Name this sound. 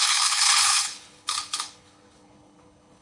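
shotgun pellets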